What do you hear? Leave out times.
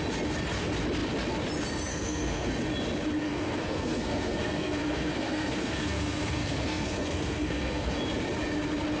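BNSF covered grain hopper cars rolling past, a steady unbroken rumble and clatter of steel wheels on the rails.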